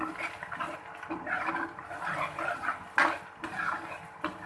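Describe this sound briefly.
Sliced onions sizzling in hot oil in a metal pot, with many small crackles and a spatula stirring and knocking against the pot now and then. Before it, a couple of sharp clicks of a knife on a ceramic plate while cutting lemon.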